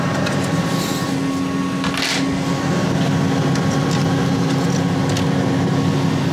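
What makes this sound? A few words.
laser cutter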